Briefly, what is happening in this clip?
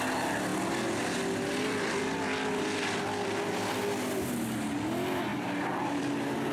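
Dirt-track race car engines running hard around the oval during hot laps. Several engines overlap, their pitch rising and falling as they lap.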